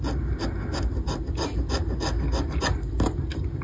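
Coin scraping the scratch-off coating of a lottery ticket: faint, quick rasping strokes, about four a second.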